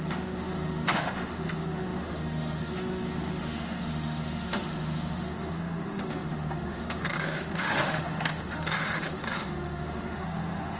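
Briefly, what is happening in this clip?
Diesel engine of heavy earth-moving machinery running steadily at low revs, with a regular low throb.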